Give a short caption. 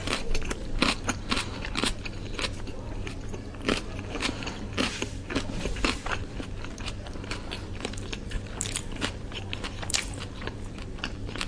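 Close-miked biting and chewing of a burger, with many short crunching clicks throughout as the bun and filling are bitten and chewed. A low steady hum sits underneath.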